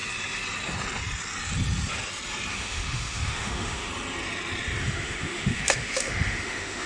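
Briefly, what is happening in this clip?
MAPP gas torch burning with a steady hiss, heating a brazed copper pipe joint on an air conditioner compressor to melt the braze and free the pipe.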